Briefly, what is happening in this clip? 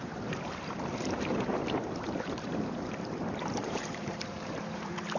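Water lapping and splashing around a kayak, with scattered small splashes from the paddle and wind buffeting the microphone.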